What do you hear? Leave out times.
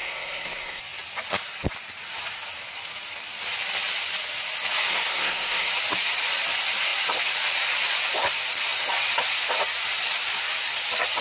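Minced meat, chili and holy basil stir-frying in a nonstick pan.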